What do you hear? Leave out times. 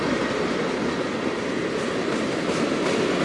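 Freight train tank cars rolling past.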